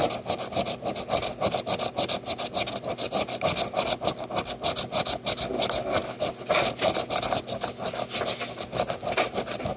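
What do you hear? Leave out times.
A coin scraping the scratch-off coating from a paper lottery ticket in quick, repeated short strokes.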